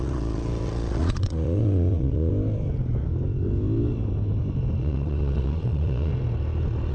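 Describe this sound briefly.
Suzuki DR-Z125L's single-cylinder four-stroke engine being ridden hard, its revs rising and falling over and over as the throttle is worked.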